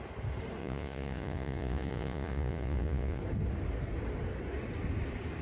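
Wind buffeting the microphone: a low, uneven rumble.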